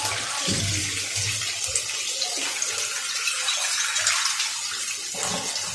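Water poured in a steady stream from a bowl into a wok of chicken and potato curry, splashing into the cooking curry.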